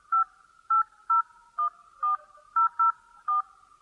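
Touch-tone telephone keypad being dialed: about nine short two-tone beeps at uneven intervals as a phone number is keyed in.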